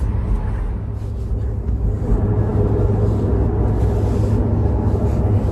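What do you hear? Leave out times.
Steady low rumble and hum inside the cabin of a CRH2E high-speed sleeper train, with a few light clicks.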